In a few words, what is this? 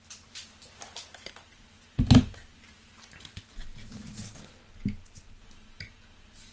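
plastic sleeve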